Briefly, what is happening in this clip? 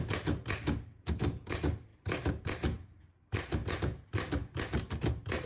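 Remington manual typewriter being typed on.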